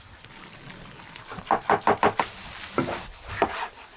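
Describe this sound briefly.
Kitchen knife chopping on a wooden cutting board in sharp knocks.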